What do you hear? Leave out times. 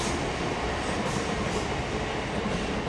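High Capacity Metro electric train running along the tracks, wheels clacking over the rail joints with a steady rumble.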